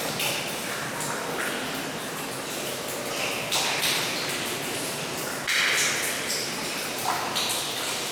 Russange, France - A flooded mine
Exploring very deeply a flooded mine, in a difficult to walk place. Reverb is quite important.
27 October, 11:20